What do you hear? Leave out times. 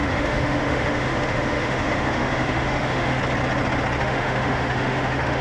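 Cummins ISX15 inline-six diesel engine of a 2014 Peterbilt 367 semi truck idling steadily with a low, even throb.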